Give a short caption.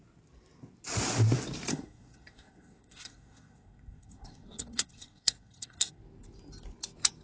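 Red ratcheting plastic pipe cutter clicking as it is squeezed on a plastic water pipe.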